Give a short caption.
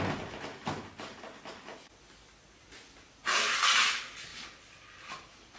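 Scattered clicks, clacks and knocks of tools and machine parts being handled.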